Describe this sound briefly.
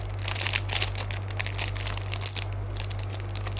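Thin plastic packaging crinkling and rustling in the hands as a detox foot pad is unwrapped, in irregular spells of crackling over a steady low hum.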